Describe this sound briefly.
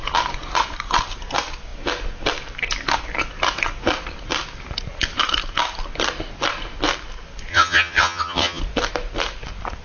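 Frozen passion-fruit ice being bitten and chewed close to the microphone: a continuous run of sharp, crisp crunches and cracks as the pieces break up between the teeth.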